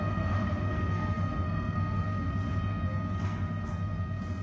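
Dark ambient drone from an electric guitar run through a large pedalboard of effects into an amplifier: a loud, sustained rumbling wash with several steady held tones above it.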